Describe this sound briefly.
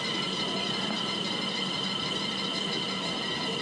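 Cicadas singing in a steady, unbroken, high-pitched drone.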